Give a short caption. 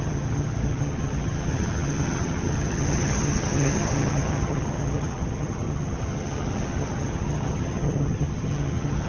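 Wind buffeting the microphone over a steady rush of breaking surf and foaming whitewater.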